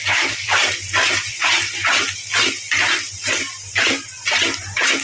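Metal spatula stirring and scraping garlic paste through sizzling oil in a kadhai, in quick even strokes about two to three a second, over a low steady hum.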